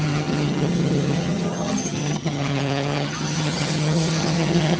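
Several VW and Audi cars lapping a race circuit at speed, their engines running hard with overlapping engine notes that shift in pitch as they pass and change gear.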